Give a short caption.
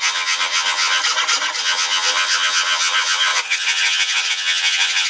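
Fine-toothed hand saw cutting through ½-inch CPVC plastic pipe in quick, even back-and-forth strokes.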